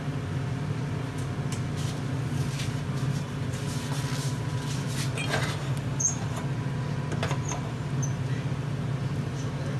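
A steady low hum runs underneath, with a few faint scrapes and a couple of small high squeaks in the middle as a candy apple on a stick is swirled in a metal pot of hot candy syrup.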